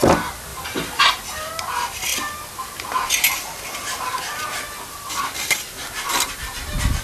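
Chickens clucking in short calls throughout. A sharp wooden knock about a quarter second in as a timber beam is set down on a tree stump, and another dull knock near the end.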